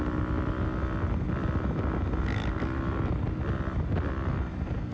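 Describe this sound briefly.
Dirt bike engines running at speed on the road.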